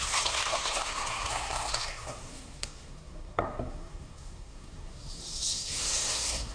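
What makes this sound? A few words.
pouring water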